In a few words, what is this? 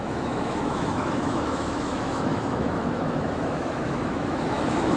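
outdoor ambience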